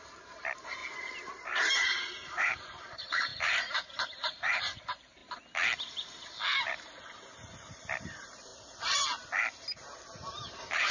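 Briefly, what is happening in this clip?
Grey heron calling over and over: short calls come in irregular bunches with pauses between them, some in quick succession.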